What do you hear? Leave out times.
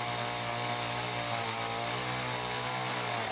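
Petrol chainsaw, a Champion, running at high revs as it cuts through a sawn timber beam.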